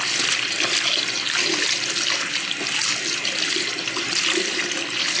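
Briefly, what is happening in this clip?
Tap water running into a stainless steel bowl of cut potato sticks while a hand swishes them around, rinsing off the starch, with small splashes and knocks throughout.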